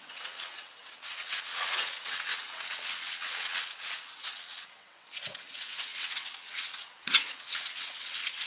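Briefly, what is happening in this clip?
Honeycomb kraft-paper cushioning rustling and crinkling as it is spread out and wrapped around onions, in irregular bursts with brief pauses.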